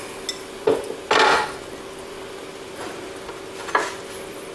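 A large pot of water at a boil with chopped onions, jalapeño and garlic, over a steady low hum. A short knock comes about half a second in, then a brief clatter against the pot, and a lighter knock near the end.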